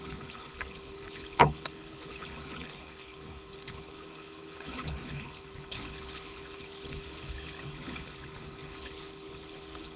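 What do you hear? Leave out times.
Wind and water noise around a small fishing boat on open water.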